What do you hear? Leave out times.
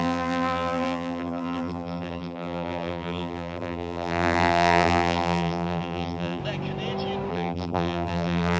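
Race car engines running on a road course as several cars go by in turn, the pitch shifting up and down with gear changes, louder in several swells as cars pass close.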